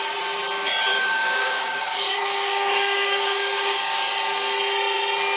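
Three-spindle ATC CNC router running, one high-speed spindle driving its bit along a groove in a wood board: a steady whine over the hiss of cutting. There is a brief click about a second in.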